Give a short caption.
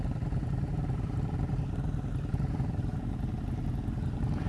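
Motorcycle engines idling steadily while the bikes stand waiting.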